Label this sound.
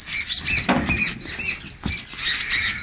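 goat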